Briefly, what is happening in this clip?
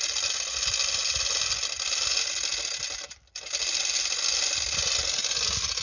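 Steel lifting chains clinking and rattling continuously as they are worked by hand around a wooden lever rig to hoist a submersible borewell pump.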